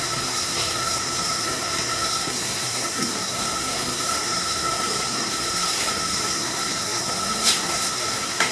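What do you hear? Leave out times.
Electric potter's wheel running at a steady speed with a constant whine, while a trimming tool scrapes the clay foot of the turning pot. A few light knocks come through.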